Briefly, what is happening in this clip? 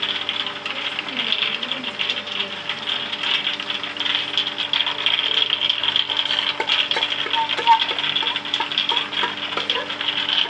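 Chilli-coated cashews tumbling in a rotating stainless-steel coating pan: a steady, dense rattle of nuts sliding and clicking against the metal, over the steady hum of the pan's electric motor.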